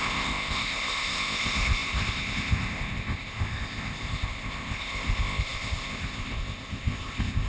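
Wind buffeting the microphone over the steady wash of waves breaking against jetty rocks.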